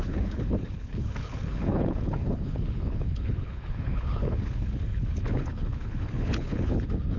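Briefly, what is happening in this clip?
Wind buffeting the microphone of a mountain bike riding fast downhill, with the tyres crunching over loose stones and the bike knocking and rattling over rocks and bumps.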